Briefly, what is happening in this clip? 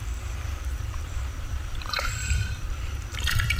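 A hooked fish splashing at the water's surface.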